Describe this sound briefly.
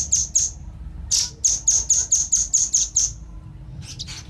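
Male and female velvet-fronted nuthatches calling: runs of rapid, sharp, high chip notes, with some stretches fast enough to run together into trills, broken by short pauses.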